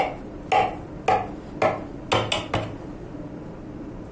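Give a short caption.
Knife blade clicking against the bottom of a glass baking dish as it cuts down through a soft, syrup-soaked semolina cake.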